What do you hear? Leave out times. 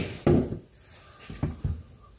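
Irregular metal clinks and clanks as tools and hardware are handled during work on a car's transmission from underneath.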